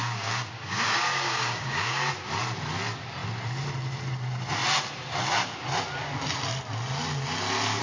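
Monster truck engine revving hard, its pitch rising and falling, with sharp loud bursts about halfway through and again near the end.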